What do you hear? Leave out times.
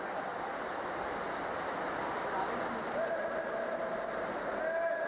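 Echoing noise of an indoor pool during a water polo game: continuous splashing from swimming players mixed with voices.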